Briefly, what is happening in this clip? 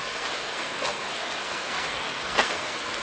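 Nylon backpack being handled and unpacked: brief rustles and a few sharp clicks of fabric and fittings, over a steady background hiss.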